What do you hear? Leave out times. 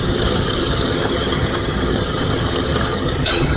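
Oat milk and vegetable stock simmering in a nonstick skillet, a steady light sizzle.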